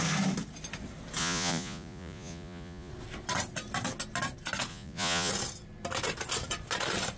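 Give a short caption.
Steel shovel scraping and striking broken rock by hand, with rock clattering: irregular metallic clinks and scrapes, some strikes louder than others.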